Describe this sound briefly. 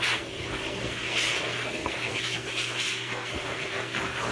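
High-velocity pet dryer blowing air through its hose and nozzle onto a dog's coat: a steady motor hum under a loud rushing hiss that keeps rising and falling as the nozzle moves through the fur.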